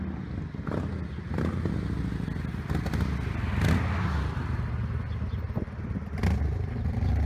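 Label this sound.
motorcycle exhaust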